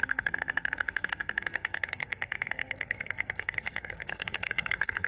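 White stork bill-clattering: the beak snapped open and shut rapidly, giving a fast, even rattle of sharp clacks.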